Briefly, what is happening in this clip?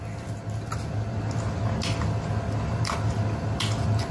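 Close-miked chewing of a thick piece of pork chop: quiet, with a few sharp wet mouth clicks and smacks spread out over a low steady hum.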